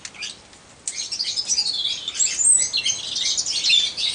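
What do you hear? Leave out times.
Aviary flock of cockatiels and moustached parakeets chirping and chattering in repeated bursts of high calls, busier in some spells than others.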